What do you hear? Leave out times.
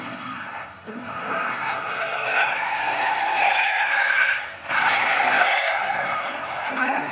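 BMW E46 M3 drift car's engine revving hard.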